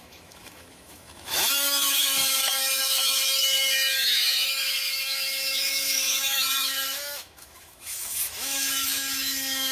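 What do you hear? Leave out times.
Cordless drill motor running at a steady whine in three long runs.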